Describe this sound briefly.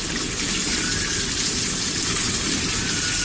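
Steady hissing background noise.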